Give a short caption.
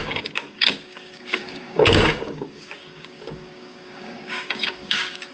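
Homemade murrini cutter chopping a glass cane into slices.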